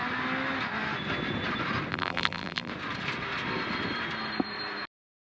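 Citroën C2 R2 Max rally car's 1.6-litre four-cylinder engine heard from inside the cabin, running under throttle and then easing off about half a second in, leaving mostly road and tyre noise with scattered clicks as the car slows past the finish. The sound cuts off abruptly about four and a half seconds in.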